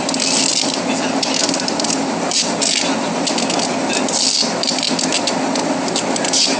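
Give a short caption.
Steady hum of a ship's deck machinery.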